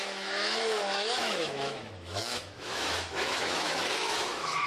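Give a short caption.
Drift cars, among them a Dodge Viper, engines revving hard and falling away again and again through a slide, with sharp drops on lift-off, over tyres squealing and skidding.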